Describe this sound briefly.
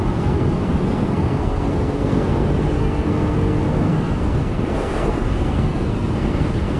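Ducati Monster 821's L-twin engine running at steady road speed, mixed with wind rushing over the microphone. The engine's pitch holds steady.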